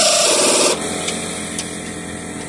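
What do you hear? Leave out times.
Power tool spinning a nut down the front bolt of a Hellwig 2002 traction spring. It runs in three bursts.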